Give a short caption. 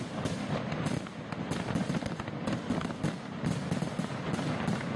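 Aerial fireworks display.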